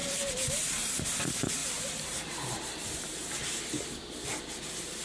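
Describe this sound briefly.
A white cloth rubbing and buffing polish over a stainless steel kitchen sink.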